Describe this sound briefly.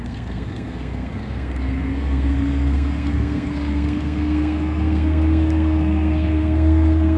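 Automated side-loader garbage truck at work: the diesel engine runs with a high hydraulic whine as the arm lifts and empties a recycling cart.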